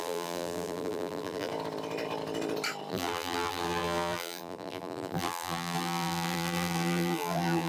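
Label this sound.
chainsaw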